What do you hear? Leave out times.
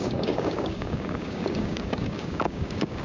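Fiido T1 Pro e-bike's fat tyres rolling over a rough dirt track, heard from a camera mounted on the bike, with knocks and rattles over bumps.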